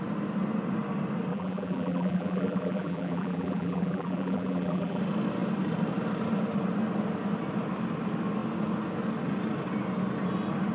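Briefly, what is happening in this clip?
Motor scooter engines and street traffic making a steady, muffled hum.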